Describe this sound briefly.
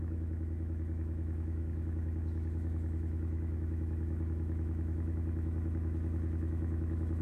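A 2024 Ford Mustang Dark Horse's 5.0-litre V8 idling steadily through its quad exhaust just after a cold start.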